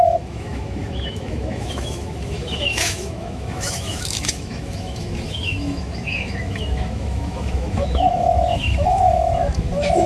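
A dove cooing: a short coo right at the start and a run of three coos about eight seconds in, with small birds chirping now and then. Two brief hissy rustles come around two and a half and four seconds in.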